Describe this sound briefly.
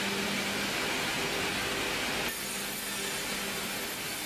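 Fimaksan multi-head vertical band resaw sawing a timber cant as it feeds through on a powered roller conveyor: steady sawing noise over a low machine hum.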